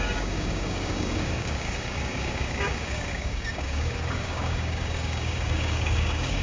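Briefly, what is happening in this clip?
Road traffic: a heavy goods truck's engine running as it passes close, over a steady rumble of traffic.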